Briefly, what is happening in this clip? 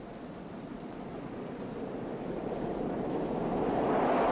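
Two Lockheed F-104 Starfighters' J79 turbojets roaring on takeoff, a rushing jet noise that swells steadily louder as the jets approach and climb toward overhead.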